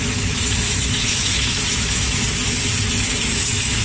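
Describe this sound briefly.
Breaded fish fillets frying in hot oil in a pan, a steady sizzle.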